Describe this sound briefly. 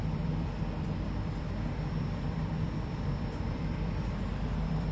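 Cabin noise inside a Jakarta MRT train car: a steady rumble with a low hum that fades in and out, and a faint high steady whine above it.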